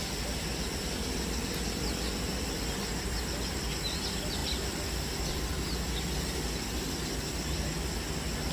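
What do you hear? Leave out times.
Airbus A330-300 taxiing at idle thrust, a steady low rumble. Over it runs a constant high insect drone, with a few short bird chirps.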